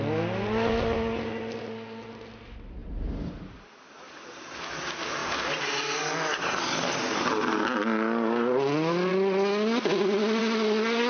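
Rally car engine accelerating hard on a gravel stage, its note climbing and breaking at several quick upshifts, with a lull about a third of the way through and tyre and gravel noise under it.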